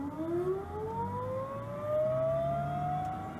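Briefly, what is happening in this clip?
Pilatus PC-12NG's Pratt & Whitney PT6A-67P turboprop being cranked on its starter: a steadily rising whine as the gas generator spools up, before fuel is introduced.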